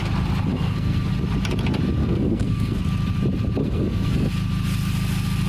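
Emergency-medicine van's engine idling, a steady low rumble, with a thin steady high tone joining about half a second in.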